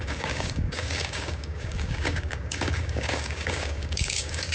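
Bubble-wrapped packages being handled and shifted, the plastic wrap crinkling and rustling in quick, irregular crackles that are busiest near the end.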